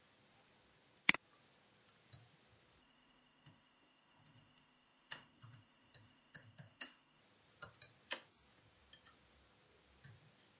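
Computer keyboard keys clicking faintly in short, uneven runs as text is typed. One sharper, louder click comes about a second in.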